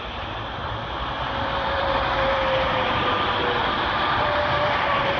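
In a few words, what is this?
vehicle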